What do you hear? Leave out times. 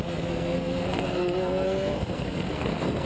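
Juno SSE race car's Honda Type R four-cylinder engine at racing speed, heard from the open cockpit under a dense rush of wind and road noise.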